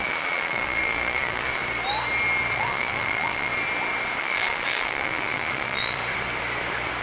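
Outdoor ambience: a steady high-pitched drone over an even hiss, with short rising chirps recurring every few seconds.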